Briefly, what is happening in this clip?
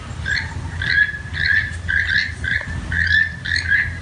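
Toucans calling.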